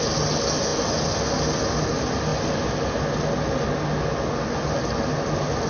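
Steady high sizzle from a hot tabletop barbecue grill plate, fading near the end, with a steady low hum underneath.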